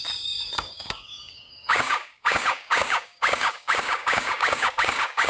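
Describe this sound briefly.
HK416D gel blaster firing at a target board.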